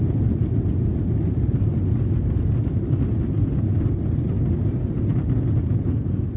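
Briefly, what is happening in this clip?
Loud, steady low rumble inside an airliner cabin on the runway: turbofan engines and wheels rolling on the runway.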